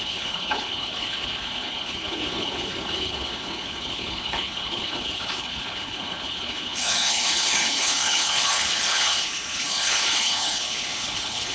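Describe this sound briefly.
Table saw running with a steady high whine, ripping the broken tongue and groove off old pine boards.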